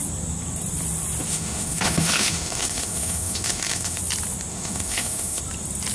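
Twigs and brush rustling and crackling, with a short louder burst of crackles about one and a half seconds in and scattered light ticks, over a steady high hiss.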